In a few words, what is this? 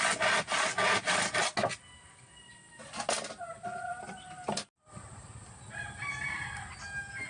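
handsaw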